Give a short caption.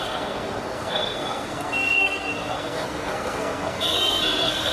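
Busy road traffic with several short vehicle horn honks, over indistinct voices.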